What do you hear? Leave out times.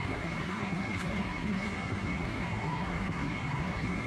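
Steady cabin noise of a Boeing 777-300ER airliner in flight: an even rush of engine and airflow noise with a low hum and a thin, high steady whine.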